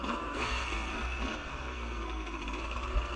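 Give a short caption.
Dirt bike engines running at low revs, the pitch rising and falling with blips of the throttle.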